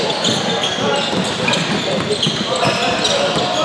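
Basketball dribbling on a hardwood gym floor, with brief high sneaker squeaks and a hubbub of shouting voices echoing in the hall.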